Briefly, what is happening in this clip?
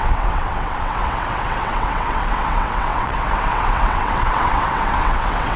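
Steady rumble and hiss of moving vehicles, with no distinct horn, bell or clank. It is most likely road traffic mixed with the departing Amtrak train.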